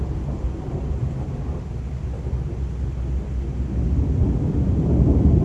Sound effects > Natural elements and explosions
THUN-Samsung Galaxy Smartphone, MCU Lightning, Ripple, Distant, Thunder, Rumble Nicholas Judy TDC
Distant lightning ripples with thunder rumbles.